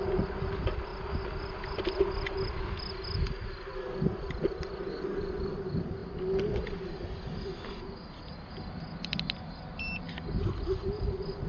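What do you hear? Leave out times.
iScooter i9 electric scooter riding along: a steady whine from its electric motor over a low rumble of wind and tyres on asphalt.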